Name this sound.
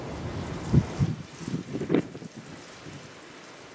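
ambient noise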